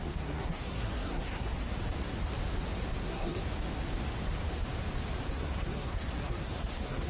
Soundscapes > Nature
2025 09 07 20h40 Gergueil in combe de poisot - Vorest valley ambience
Subject : Ambience recording of the forest. Inside a "combe" (bottom of valley) forest. Microphone was under a bolder/rock with a tree ontop a few meters from the path. Date YMD : 2025 September 08, 05h00 Location : Gergueil 21410 Bourgogne-Franche-Comté Côte-d'Or France. Hardware : Zoom H2n XY mode. Small rig magic arm. Weather : Rain. Processing : Trimmed and normalised in Audacity. Zoom was set at 6gain, added a little in post. Notes : Nothing of significance, I don't hear many animals sadly. There is a thunderstorm and heavy rain in the recording.
21410, ambiance, ambience, combe, Cote-dor, country-side, downpour, field-recording, forest, France, Gergueil, H2n, nature, night, rain, rural, Tascam, valley, XY, Zoom